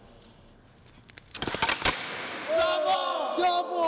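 Carbon-fibre frame skateboard popped and landing on a concrete floor: a quick clatter of several knocks about one and a half seconds in. Excited yelling from several people follows.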